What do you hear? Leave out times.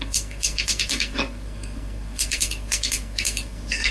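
White plastic housing parts of a plug-in ultrasonic pest repeller clicking and clattering as they are handled and set down on a wooden bench.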